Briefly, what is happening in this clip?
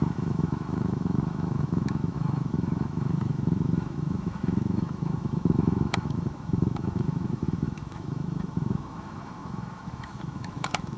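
Domestic cat purring close up.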